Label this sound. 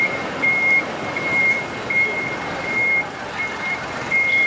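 reversing alarm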